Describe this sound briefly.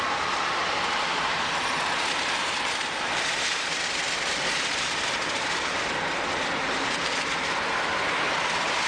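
Steady engine hum and tyre and road noise heard from inside a moving car's cabin.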